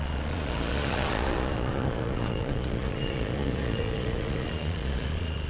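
Motorcycle under way: steady engine and road noise with heavy wind rumble on the microphone, and a swell of rushing noise about half a second in.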